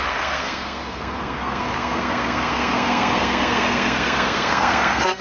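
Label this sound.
road traffic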